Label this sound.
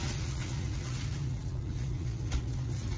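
dishes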